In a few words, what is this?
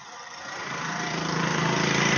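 engine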